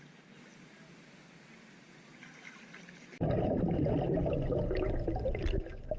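Swimming pool water heard through a camera's microphone as it goes under: a faint steady hiss at first, then, about three and a half seconds in, a sudden loud muffled underwater rushing with bubbling crackles.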